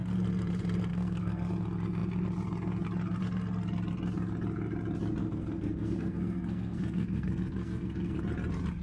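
A classic Ford Mustang fastback's engine idling steadily, with a single sharp knock about eight and a half seconds in.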